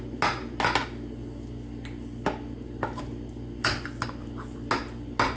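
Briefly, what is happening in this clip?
A metal kitchen knife's blade ticking against the bottom of a glass baking dish as it cuts a soft pie into squares. The clicks are sharp and irregular, often several in quick succession.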